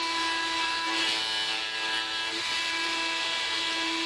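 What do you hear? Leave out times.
Electric oscillating multi-tool running steadily with a buzzing whine as its blade cuts through a 2-inch PVC drain pipe.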